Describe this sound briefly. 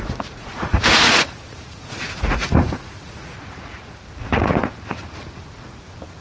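Scattered soft knocks and scuffs.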